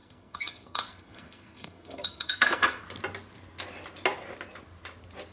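Spatula scraping and tapping against a steel pan in quick, irregular strokes, stirring a crumbly cashew and milk-powder dough as it cooks.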